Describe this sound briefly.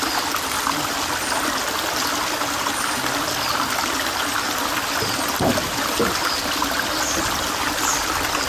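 Shallow stream flowing over flat rock, a steady rush of water.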